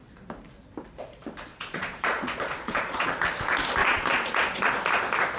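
Audience applauding. It starts with a few scattered claps and swells into steady clapping after a second or two.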